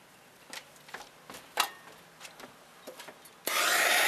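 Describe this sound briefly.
Sheet-metal stove parts clattering and scraping as they are handled and fitted together, with scattered knocks.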